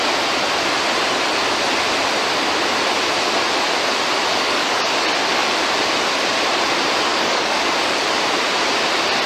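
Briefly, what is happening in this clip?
Water rushing steadily and unbroken through the open spillway gates of the Afobaka Dam, which are releasing excess water from an over-full reservoir.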